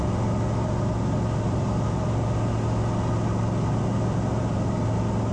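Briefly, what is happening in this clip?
Light aircraft piston engine and propeller running steadily, recorded by a camera on the airframe, with wind rush.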